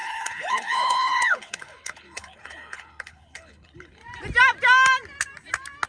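Spectators at a youth soccer game cheering: high-pitched drawn-out shouts at the start and again about four and a half seconds in, with scattered claps near the end.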